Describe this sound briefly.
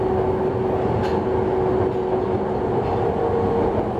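Mitsubishi GTO-VVVF inverter and traction motors of a Yokohama Municipal Subway 3000A car, heard from inside the car under way.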